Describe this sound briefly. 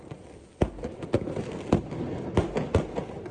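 Fireworks being fired across a street.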